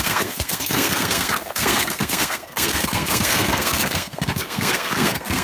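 Footsteps crunching in snow: a steady run of irregular crunches with a couple of short breaks.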